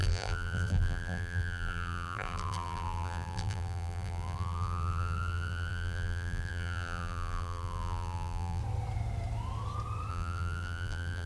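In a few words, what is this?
siren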